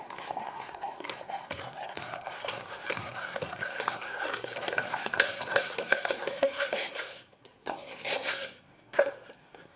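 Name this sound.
pouring liquid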